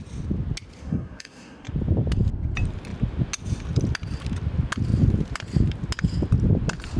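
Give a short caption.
Steel chisel driven into rock with a hand hammer, cutting around a fossil.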